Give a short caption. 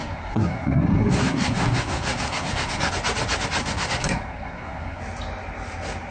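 Cloth pad scrubbed back and forth over the rusty steel blade of an old crosscut saw.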